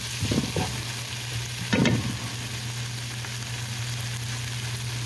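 Diced onions sizzling in oil and chicken drippings in a nonstick frying pan, a steady hiss. A wooden spatula stirs them with a few short scraping strokes, the clearest about one and a half seconds in.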